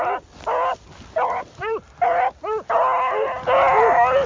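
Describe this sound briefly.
A brace of beagles baying in full cry on a trail. There is a rapid run of short chop barks mixed with longer drawn-out bawls.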